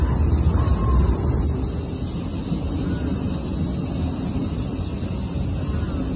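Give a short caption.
Steady high-pitched drone of insects.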